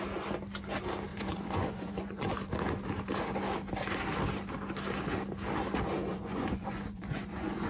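Kubota ZD21 mower seat's cover being pulled and peeled off its cushion: continuous rustling and scraping of the material with small crackles and tearing where the cover was glued on. A steady faint hum runs underneath.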